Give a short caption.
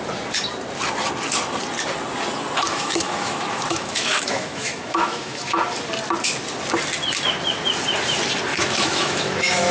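Knife tapping, chopping and scraping on a wooden chopping block as grouper is cut into fillets, a run of sharp knocks and clicks.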